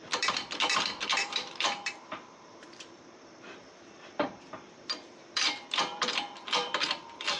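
Steel press adapters and hub parts clinking and clanking as they are fitted and shifted by hand, in two bursts of quick metal clicks, one about half a second in and another around five and a half seconds in.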